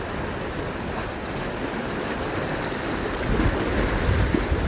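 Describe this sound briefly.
Sea surf washing against a rocky shore, a steady rushing, with wind on the microphone.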